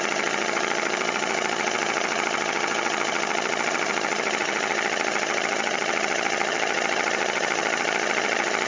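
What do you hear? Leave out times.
Stuart triple expansion model steam engine running steadily on compressed air, a fast even beat of exhaust and clattering motion work.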